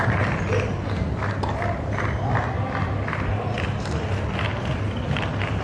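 Scattered clapping from a small tennis crowd, thinning out into a few separate claps over a low crowd murmur as the applause for the set dies away.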